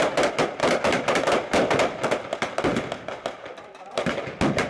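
Rapid blank rifle fire from many rifles, several overlapping shots a second, thinning out to a few last shots near the end.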